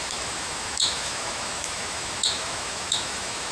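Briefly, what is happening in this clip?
Newly hatched cockatiel chick peeping.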